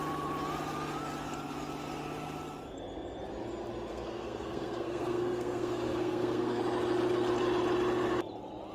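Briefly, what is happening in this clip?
Heng Long Tiger 1 RC tank driving, its built-in sound unit playing a simulated tank-engine drone over the running of its motors and tracks.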